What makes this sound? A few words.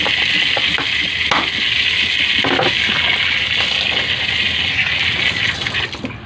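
water tap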